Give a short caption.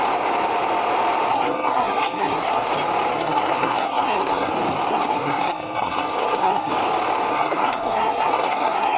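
Backhoe engine running steadily under load, with a steady high-pitched whine over the engine noise as the boom and bucket work.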